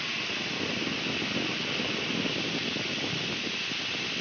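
Steady cockpit noise of a Gulfstream IV jet in the climb: an even rushing of airflow and cabin air, with no changes.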